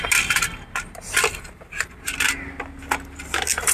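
Toy vehicles clicking and clattering as a plastic toy excavator's arm is pushed against a pile of toy cars on a tiled floor: a string of irregular light knocks.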